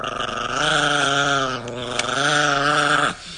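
Chihuahua growling: two long, steady growls, one straight after the other, stopping a little after three seconds in.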